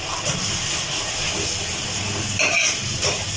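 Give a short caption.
Sarson ka saag sizzling steadily in a kadhai on a gas burner, with scattered small pops.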